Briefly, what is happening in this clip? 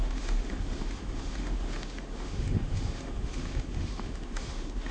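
Bicycle being ridden over a rough track: steady rolling noise with wind rumbling on the microphone and frequent small clicks and rattles.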